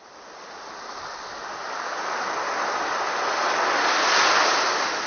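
Surf washing up over sand: the rush of a wave fades in from silence, swells to its peak about four seconds in, then eases back.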